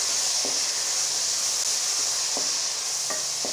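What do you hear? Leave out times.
Sliced onions frying in hot oil, a steady loud sizzle with a few small pops.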